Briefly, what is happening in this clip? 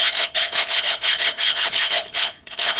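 Hacksaw cutting through copper tubing in quick back-and-forth strokes, in three runs with pauses between as the tube is turned.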